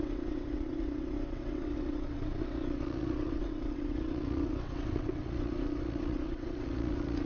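Kawasaki KLR650's single-cylinder four-stroke engine running steadily as the bike rides along a dirt trail. Its note wavers briefly about three and again about four and a half seconds in.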